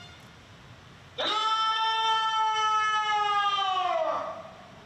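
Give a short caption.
Ceremonial bugle call sounded for a salute.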